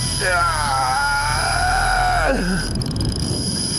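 A man's long drawn-out shout of excitement, wavering and then dropping in pitch as it ends, over a steady low rumble that fades out at the same moment.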